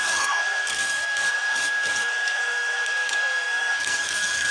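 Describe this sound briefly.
Electric arc welding on the steel tubing of an antique bed headboard frame: a continuous crackling sizzle from the arc.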